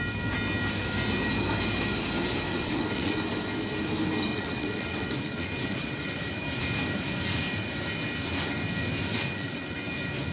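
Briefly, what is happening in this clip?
Level-crossing warning bell ringing in a steady, regular rhythm.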